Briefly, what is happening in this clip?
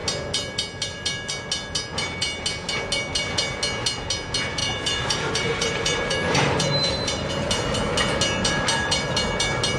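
Freight train of tank cars rolling slowly over a road crossing, with a few sharp clanks from the wheels over the rail joints.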